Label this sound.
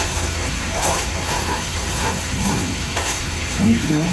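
cutlery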